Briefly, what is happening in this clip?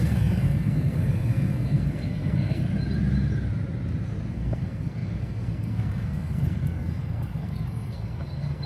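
A motorcycle passes close by.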